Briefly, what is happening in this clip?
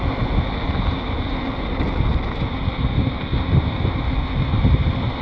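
Wind buffeting the microphone and tyres rolling on asphalt as an electric mountain bike rides along, with a steady high whine, likely from its Bosch mid-drive motor.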